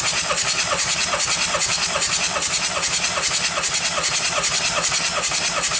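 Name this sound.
starter motor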